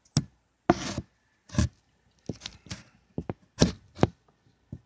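Handling noise from a phone being set up to film: fingers knocking and rubbing on it, in a string of irregular bumps and short scrapes.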